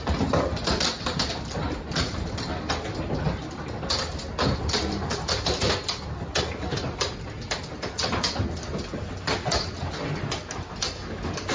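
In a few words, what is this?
hail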